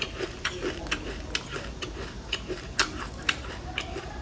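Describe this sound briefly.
Close-miked chewing of mouthfuls of black sesame seeds: a dense, irregular run of small sharp crunches and crackles, with a few louder crunches scattered through.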